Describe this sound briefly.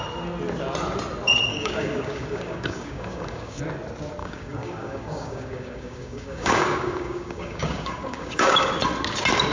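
Badminton rally: rackets hitting a shuttlecock in a string of sharp cracks.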